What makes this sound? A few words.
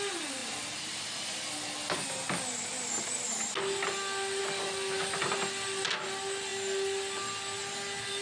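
hammer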